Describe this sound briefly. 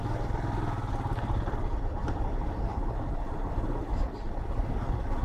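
Motorcycle engine running steadily while riding, with wind rush on the microphone.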